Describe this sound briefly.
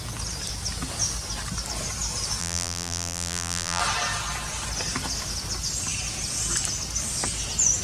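Outdoor ambience: many short, high-pitched animal chirps over a steady low rumble.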